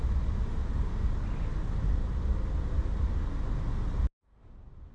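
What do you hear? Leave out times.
Steady low rumble of wind buffeting the microphone.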